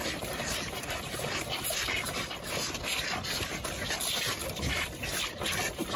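A row of calves slurping and lapping milk from an open trough feeder: a continuous, irregular run of short wet sucking and lapping sounds.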